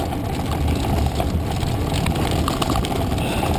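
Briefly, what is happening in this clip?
Mountain bike riding fast downhill on a dirt trail: continuous wind buffeting on the chest-mounted camera's microphone, tyres rolling over dirt and the bike's parts rattling with many small knocks.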